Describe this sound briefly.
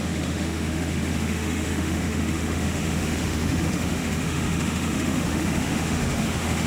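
Kubota rice combine harvester running while it cuts rice.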